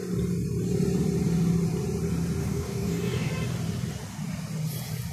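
An engine running steadily, growing a little louder about a second in and easing off near the end.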